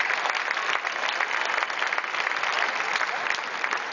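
Spectators in a sports hall applauding, many hands clapping at once, greeting a point just won in a table tennis match.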